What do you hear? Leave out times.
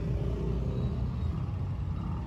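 Street traffic on a narrow road: small motorcycle and motorcycle-tricycle engines running steadily, swelling louder several times as vehicles pass and fading again.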